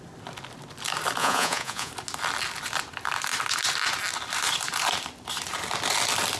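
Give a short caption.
Plastic-wrapped package of beef strips crinkling as it is handled and opened, in several irregular bursts.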